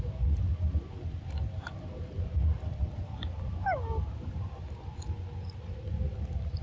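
One short monkey call about three and a half seconds in, falling sharply in pitch, over a low steady rumble with a few faint clicks.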